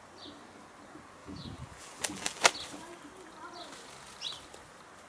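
Brown laying hens foraging: a few faint low clucks and short high calls, and a cluster of sharp clicks from pecking and scratching at the soil between one and a half and two and a half seconds in, the loudest of them near the end of that cluster.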